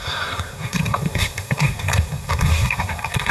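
Small irregular plastic clicks and scrapes as a spudger pries at a pegged tab on a plastic toy figure's panel, over faint handling noise. A sharper click just before the end as the tab pops loose.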